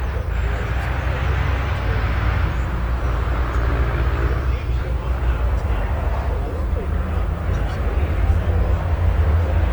Jacksons Ln, Scarborough, UK - olivers mount road racing ... 2021 ...
bob smith spring cup ... twins group B practice ... dpa 4060s to MixPre3 ...
22 May 2021, 10:32